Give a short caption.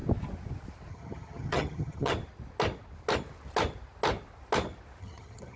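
A hammer striking the steel frame of a fairground ride's tram section: a few dull knocks.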